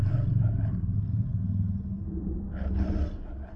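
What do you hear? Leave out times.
A young man roaring loudly at close range.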